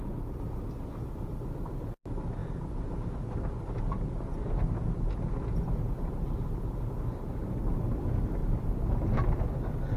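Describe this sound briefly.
Low, steady rumble inside the cabin of a VW Golf Mk4 with its 1.9 TDI four-cylinder turbodiesel engine, crawling along a rough dirt track, with a few short knocks from the car over bumps.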